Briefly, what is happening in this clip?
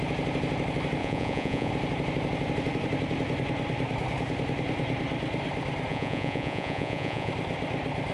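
Jiangdong ZH single-cylinder diesel engine running steadily at low speed, a slow 'deng deng deng' beat of firing strokes with a big exhaust note. Its running is not very smooth, with a lot of vibration.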